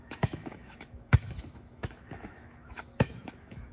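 A volleyball being hit back and forth by hand: about five sharp smacks of hand or forearm on the ball, roughly one a second, the loudest about a second and a half and three seconds in.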